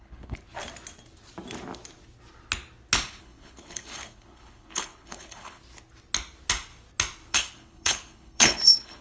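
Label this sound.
hammer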